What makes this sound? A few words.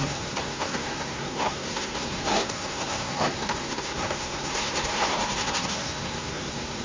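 paintbrush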